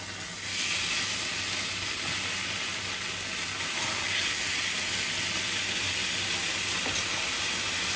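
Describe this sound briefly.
Curry sizzling in a smoking-hot small iron karahi.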